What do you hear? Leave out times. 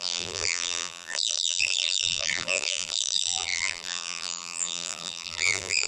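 Mixed Australian backyard birds at a feeder.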